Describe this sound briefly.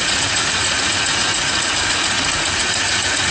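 LEGO Technic gearbox driven by an electric LEGO motor.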